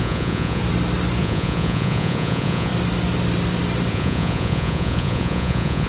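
Steady mechanical hum of running rooftop air-conditioning equipment, with one faint light click late on.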